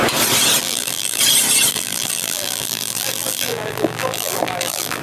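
Busy market noise: a loud steady hiss for about three and a half seconds. It drops away into scattered sharp clinks and knocks with faint voices behind them.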